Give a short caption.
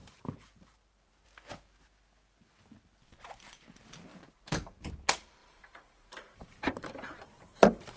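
Scattered knocks, thunks and rustles of someone getting ready to leave: sneakers being put on and a black fabric duffel bag being picked up and carried, with footsteps.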